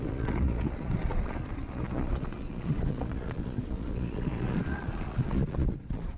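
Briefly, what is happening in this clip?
Wind buffeting the microphone of a bike-mounted GoPro as a Santa Cruz Heckler mountain bike rolls fast down a gravel trail. The tyres crunch over loose gravel and the chain and frame keep up a constant rattle of small clicks and knocks.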